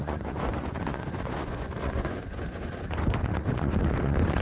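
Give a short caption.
Gusty wind buffeting the microphone, over waves surging and washing against the boulders of a rock jetty.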